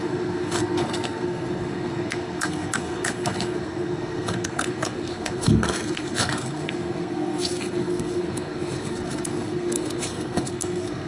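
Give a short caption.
Slime being pressed, poked and kneaded by fingers, giving many sharp clicks and pops.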